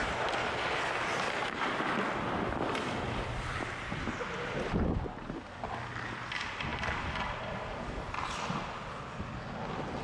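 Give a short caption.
Ice-hockey skate blades scraping and gliding on rink ice.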